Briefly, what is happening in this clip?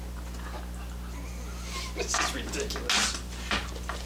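Chocolate Labrador puppy clambering up onto a person's lap.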